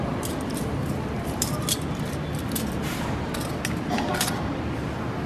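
Light metallic clinks of heavy 18k gold link bracelets being handled, about six sharp clicks spread over a few seconds against a steady background hiss.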